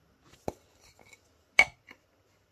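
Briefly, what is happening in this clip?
Wooden toy railway track pieces and plastic track supports being handled and set in place: irregular clicks and knocks with short bursts of clattering.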